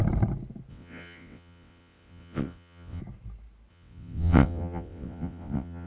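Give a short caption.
Rattling, knocks and scraping from a mountain bike being pushed and lifted over rocks, picked up by a camera mounted on the bike itself.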